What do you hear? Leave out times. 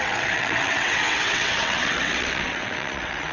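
A TFS (Tramway Français Standard) tram rolling past on its rails, a rising and falling running noise.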